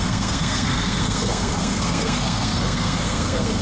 Vasaknos, Lithuania, helicopter
helicopter leaving Vasaknos' manor
7 November 2020, 15:45